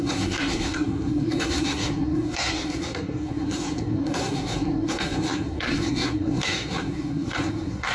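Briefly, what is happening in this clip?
A small kitchen knife cutting tomatoes on a plastic cutting board, giving irregular sharp taps of the blade against the board with soft rubbing between them.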